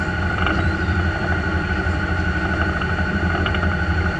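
Fishing boat's engines running steadily underway, a deep pulsing drone, with the rush of the wake water behind it.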